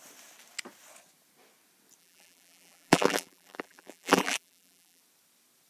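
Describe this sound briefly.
Close handling noise from the phone's microphone rubbing against the cat's fur: soft rustling.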